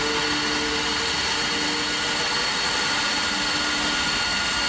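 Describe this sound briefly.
Boeing 747-400's four jet engines running at taxi power: a steady whine over a rumble.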